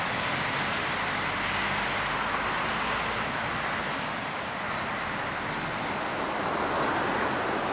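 A tram rolling slowly along curving track, with a steady running noise of wheels on rails and motor. It swells briefly near the end, and a few short clicks come just before it ends.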